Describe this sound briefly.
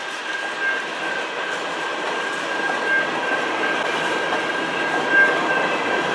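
CN freight train of Canpotex potash covered hopper cars rolling past a level crossing: steady rumble of steel wheels on rail, with scattered clacks and knocks as wheels cross rail joints, and a steady high-pitched tone above it.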